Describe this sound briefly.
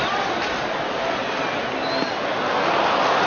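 Ballpark crowd noise.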